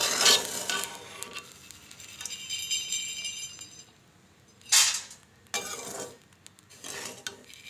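A perforated steel slotted spoon scraping and scooping through hot salt in a metal kadhai, lifting out roasted black chana, with gritty rasps and metal clinks in a few separate strokes. The salt sifts back through the holes of the spoon.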